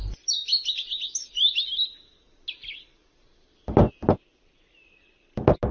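Birds chirping, then someone knocking twice on a wooden door, then twice more about a second and a half later.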